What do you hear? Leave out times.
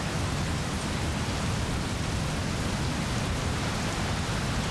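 Heavy rain pouring down steadily: a dense, even hiss with a strong low end and no separate drops or events standing out.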